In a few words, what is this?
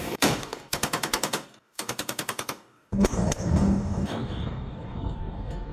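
machine gun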